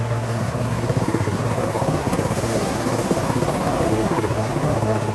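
Steady low drone over the city at night: a hum of a few held low notes with no clear beat or pitch change, under an even hiss that briefly grows brighter mid-way.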